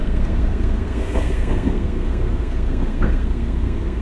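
Running noise inside the passenger cabin of a JR 201 series electric commuter train: a steady low rumble of the wheels on the rails, with a few faint knocks and clicks.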